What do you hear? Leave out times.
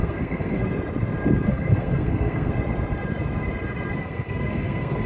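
Approaching freight train.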